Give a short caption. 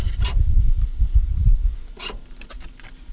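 Damp foundry molding sand being rubbed by hand through the wire mesh of a wooden-framed riddle, a rasping scrape with scattered small clicks.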